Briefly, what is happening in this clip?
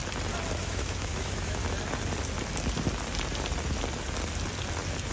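Heavy rain pouring down and splashing on hard ground: a steady, even hiss with a low rumble underneath.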